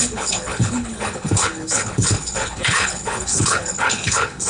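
Excited dog whimpering and panting while jumping about, with irregular short thumps and scuffs.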